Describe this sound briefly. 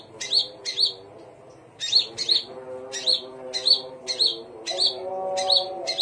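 Caged scarlet minivet calling.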